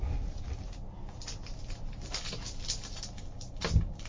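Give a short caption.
A trading-card pack's foil wrapper being torn open and crinkled by hand.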